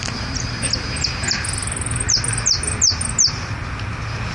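Caged jilguero finch singing one phrase of sharp, quick, downward-sweeping whistled notes. A short buzzy trill comes midway, and the last four notes are the loudest.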